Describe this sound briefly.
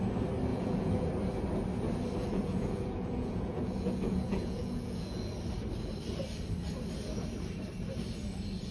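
Market–Frankford Line train running through the station with rumbling wheels and rail noise.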